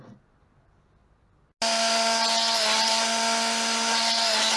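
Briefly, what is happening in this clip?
Table saw running and crosscutting oak strips into short domino blocks on a crosscut sled.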